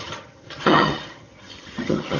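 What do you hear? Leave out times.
Hard objects clattering and rattling as they are handled and dropped.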